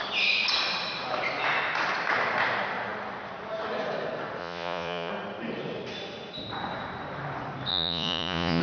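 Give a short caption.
Table tennis ball clicking on rubber-faced paddles and the table during rallies, each hit with a short high ping, in a large hall, with voices talking in between.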